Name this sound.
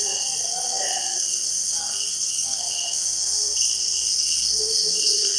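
insects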